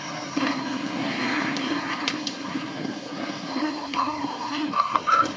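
Oxy-fuel brazing torch flame burning with a steady rushing hiss while copper refrigerant lines are brazed to a compressor. From about three and a half seconds in, a thin whistle rises in pitch in small steps.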